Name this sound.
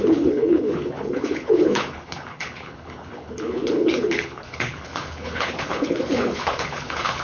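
pigeon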